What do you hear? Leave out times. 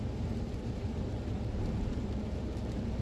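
Low, steady engine and road rumble heard from inside a car driving on a wet highway.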